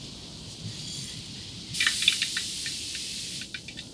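Mustard seeds frying in hot oil in a wide metal pan. A soft sizzle jumps about two seconds in to a sudden loud hiss of sizzling that lasts over a second, then gives way to scattered crackling pops.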